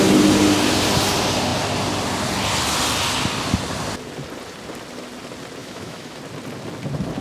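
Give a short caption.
Thunder rumbling over rain.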